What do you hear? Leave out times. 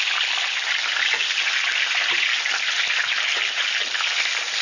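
Fish heads frying in hot oil in a large iron wok, a loud steady sizzle.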